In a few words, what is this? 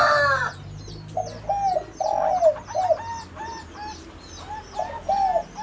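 dove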